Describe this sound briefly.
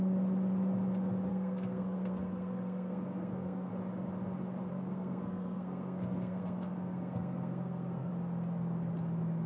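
BMW E92 M3's 4.0-litre V8 running through an aftermarket Agency Power exhaust, Fabspeed X-pipe and high-flow catalytic converters, heard inside the closed cabin as a steady low drone at cruising revs.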